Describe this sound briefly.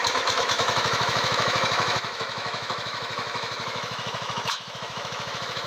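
Small engine of a Birla power weeder (rotary tiller) starting up abruptly and running.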